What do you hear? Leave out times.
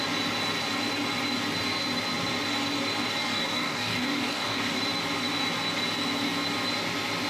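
Electric ROV thruster running in a water tank.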